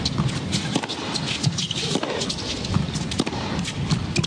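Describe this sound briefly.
Tennis arena crowd clapping and calling out between points: a dense, uneven patter of handclaps over a general hubbub.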